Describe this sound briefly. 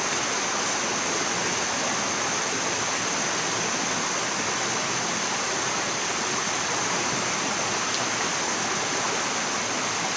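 Steady rushing outdoor hiss with a constant high-pitched insect drone over it.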